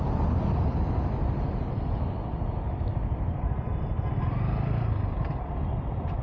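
Vehicle driving on a road: steady engine and road noise, swelling briefly about four seconds in.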